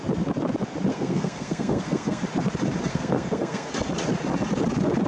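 Travelling noise of a moving vehicle: an uneven rumble with hiss and some wind on the microphone.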